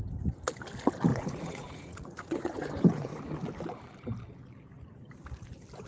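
Wooden paddles dipping and pulling through the water beside a small outrigger canoe, with splashing and trickling and a few sharp knocks.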